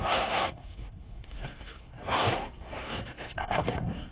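A laptop in its black foam packing insert sliding out of a cardboard box: two loud scraping rubs of foam against cardboard about two seconds apart, with lighter rustling of the box between.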